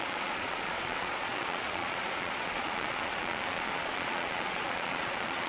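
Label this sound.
hiss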